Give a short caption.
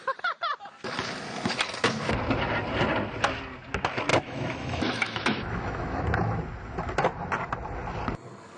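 Skateboard wheels rolling loudly over asphalt, with repeated sharp clacks of the board popping and landing.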